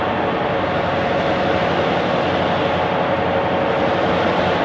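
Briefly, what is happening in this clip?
Vintage S-class and B-class diesel-electric locomotives running under heavy load as they slowly haul a loaded grain train up a steep grade.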